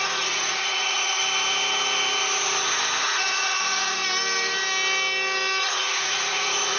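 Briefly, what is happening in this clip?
A handheld trim router runs at full speed with a steady high whine, its bit chamfering the edge of a round wooden disc, the cutting hiss swelling and easing as the disc is worked round in short passes.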